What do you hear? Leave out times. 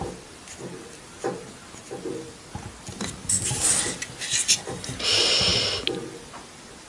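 Hands handling a small wooden model-ship hull: faint taps and scrapes of fingers pressing a thin wooden strip onto the hull.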